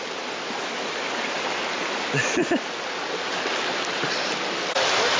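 Steady rushing of flowing water, with a couple of brief faint voices around the middle. About four and a half seconds in it jumps to a louder, brighter hiss of water running and splashing at a natural hot spring pool.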